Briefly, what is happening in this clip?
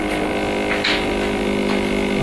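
Steady electrical hum on the recording, with a few faint short clicks or knocks.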